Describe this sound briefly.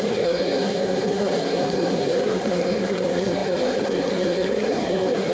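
Forge running with a steady, unbroken rushing noise while a knife blade heats inside it, waiting for the steel's tip and heel to reach non-magnetic temperature before the oil quench.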